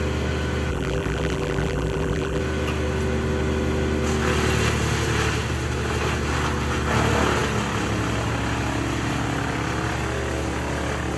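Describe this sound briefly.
A large Bandit brush chipper and a Schaeffer mini loader, both running steadily under their engines.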